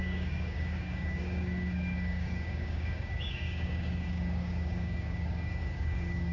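Steady low drone of a distant engine, growing a little louder near the end.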